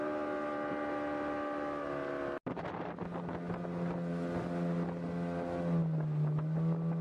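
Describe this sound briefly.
Motorised watercraft engine running hard, its pitch shifting up and down as the throttle changes.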